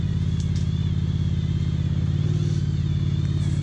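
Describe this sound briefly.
Quad (ATV) engine running close by and revving.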